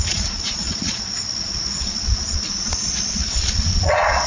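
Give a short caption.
Insects trilling steadily and high in the background.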